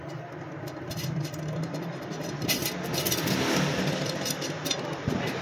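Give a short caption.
Small metallic clicks and clinks of steel spokes and brass spoke nipples being handled against a chrome motorcycle wheel rim.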